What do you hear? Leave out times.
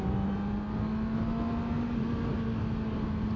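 2020 Yamaha R6's 599 cc inline-four engine under way, heard from the rider's seat.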